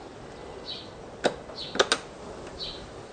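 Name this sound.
ignition switch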